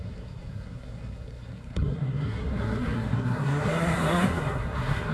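Off-road vehicle engine running low, then, after an abrupt jump in level about two seconds in, revving louder with its pitch rising and falling as it works, with a rushing noise over it partway through.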